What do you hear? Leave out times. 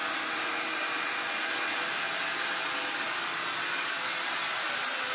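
Upright vacuum cleaner running steadily: an even rush of air with a faint high whine from the motor.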